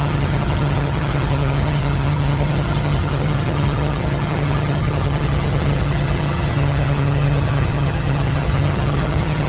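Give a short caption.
UTB Universal 445 DT tractor's diesel engine running steadily, heard from inside its cab, while it drives a rotary tiller working the soil.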